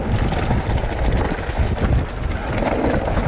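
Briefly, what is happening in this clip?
Mountain bike rolling fast down a rough track strewn with loose stones: steady tyre rumble with dense rattling and clatter from the bike over the rocks.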